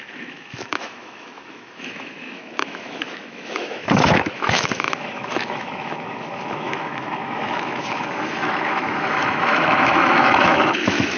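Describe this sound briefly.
Plastic toy trains and track clattering and knocking as they are handled.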